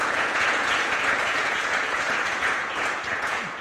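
Audience applauding: many hands clapping in a steady patter that eases slightly near the end.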